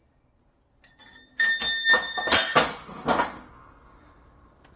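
Heavy steel press adapter plate clanking and ringing like a bell as it is lifted off a freshly pressed differential carrier bearing and set down on the shop press: a quick run of five or six metal strikes starting about one and a half seconds in, then fading.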